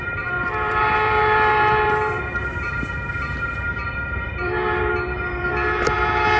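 Approaching Caltrain locomotive sounding its air horn, a chord of several notes at once, in long blasts. One blast comes about half a second in and a longer one from about four and a half seconds in.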